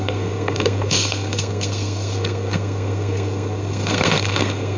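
Plastic piping bag crinkling and squishing as choux pastry dough is squeezed out, with a few faint clicks early and a louder crinkle about four seconds in, over a steady low hum.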